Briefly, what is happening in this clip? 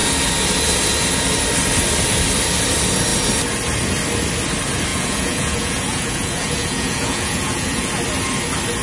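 Propeller-driven transport aircraft heard from inside the cockpit on a runway.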